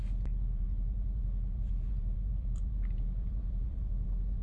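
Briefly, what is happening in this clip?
Mercedes-Benz GLE (W166) engine idling steadily, a constant low hum, with a few faint clicks.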